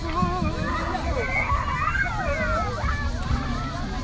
Guanhai Blvd., Bali Dist. - Children's playground
Cicadas cry, Traffic Sound, hot weather, Children's playground
Sony PCM D50+ Soundman OKM II